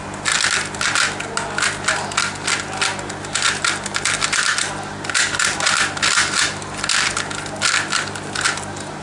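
3x3 Rubik's speedcube turned by hand through a solve: a quick, irregular run of plastic clicks and clacks, several a second, starting about half a second in and stopping about eight and a half seconds in.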